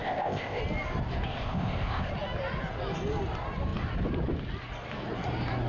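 Indistinct voices of players and coaches calling out across a youth baseball field, over a steady low rumble.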